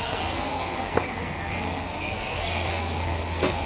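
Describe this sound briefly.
Radio-controlled off-road model cars running on a dirt track, their motors faintly whining up and down, under wind noise on the microphone.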